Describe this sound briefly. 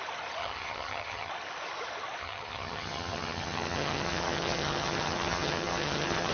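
River water flowing over stones and gravel.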